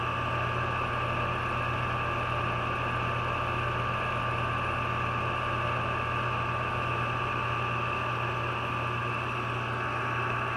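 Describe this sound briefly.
Outdoor air-conditioner condensing unit running in cooling mode: a steady hum from the compressor and condenser fan, with a thin high whine held throughout.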